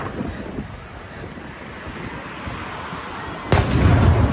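Aerial firework shell bursting with one sharp boom a little under four seconds in, followed by a rolling low rumble. Before it, the rumble of an earlier burst fades out.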